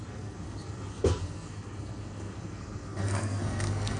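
Supermarket background hum with a single sharp knock about a second in. About three seconds in, a wire shopping trolley starts rolling on the tiled floor: a steady low rumble with light metal rattles.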